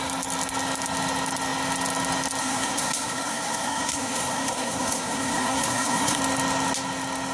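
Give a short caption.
HomeRight Electro Torch, an electric charcoal starter, running steadily with a constant motor-and-fan hum as it blows hot air into lump charcoal. Scattered short crackles and pops come from the burning coals.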